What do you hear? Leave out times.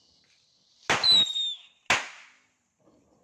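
Small firecrackers going off.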